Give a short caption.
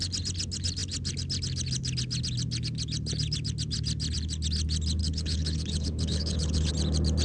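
Nestling birds begging: rapid, continuous high-pitched chirping that runs on with little break.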